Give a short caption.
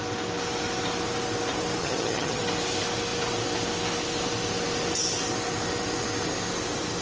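Envelope folding and gluing machine running steadily: a dense, even mechanical clatter over a constant hum, with a few short higher hisses now and then.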